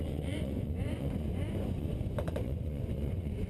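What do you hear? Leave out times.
A crowd of motorcycle engines idling together with a steady low rumble.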